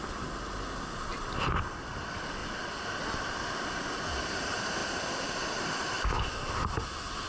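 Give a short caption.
Sea waves washing against the shore with a steady rushing sound and some wind on the microphone. A few short, sharp knocks stand out.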